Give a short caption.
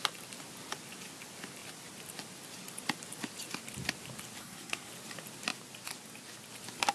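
A cat chewing and licking soft processed cheese: faint, irregular wet smacks and clicks of its mouth, a few of them sharper.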